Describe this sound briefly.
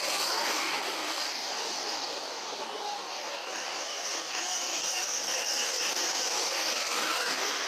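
Wheels of a carruzzuna, a low homemade wooden cart on ball-bearing wheels, grinding and rumbling on asphalt as it rolls fast downhill.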